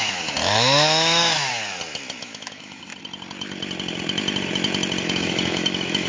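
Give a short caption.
Husqvarna 346XP two-stroke chainsaw cutting into a seasoned birch log, running steadily under load.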